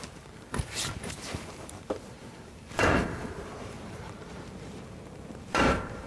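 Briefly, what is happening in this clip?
Hand hammering on a wooden wall.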